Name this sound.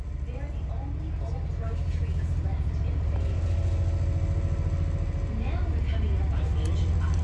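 boat engine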